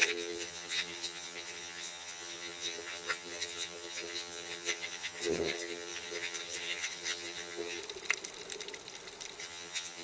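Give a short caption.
Underwater reef ambience heard through the camera.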